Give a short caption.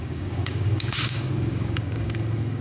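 Sharp metallic clicks from handling a KJ Works KP02 Sig Sauer P229 gas airsoft pistol.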